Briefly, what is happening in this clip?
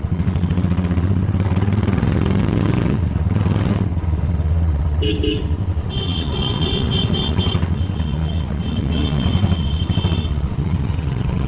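Royal Enfield Classic 350's single-cylinder engine running loud through an aftermarket GT megaphone silencer while the bike is ridden, its exhaust note rising and falling with the throttle.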